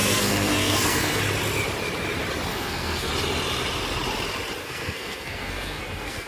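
A motor vehicle's engine passing close by, loudest about half a second in and then fading, over steady road traffic noise.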